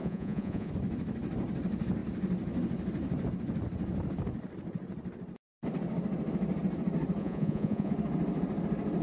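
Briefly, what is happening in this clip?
Steady rumble of the Rügensche Bäderbahn's narrow-gauge steam train running along the line, heard from on board.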